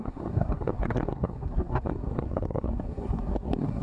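Wind buffeting the camera's microphone: a loud, steady low rumble broken by frequent short crackles.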